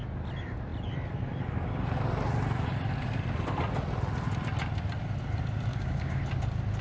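Two motorcycles ride past close by, their engines loud from about two seconds in, over a steady low rumble from an approaching diesel locomotive.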